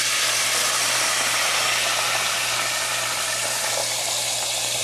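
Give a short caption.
Battered chicken tenders deep-frying in hot vegetable oil in a pan, a steady sizzle with a faint low hum underneath.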